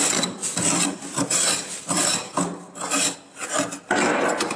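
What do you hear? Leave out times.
A metal scraper scraping and chipping thick frost build-up off the inside of a freezer, in rapid, crunchy strokes.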